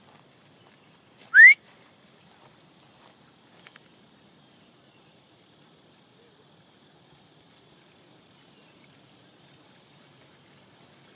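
One short, loud whistle rising in pitch, about a second in, from a person whistling. Otherwise only faint outdoor background with a steady high hiss.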